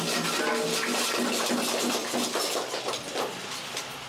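Mixed voices of a gathered congregation with scattered knocks or claps. It dies down to a low murmur near the end.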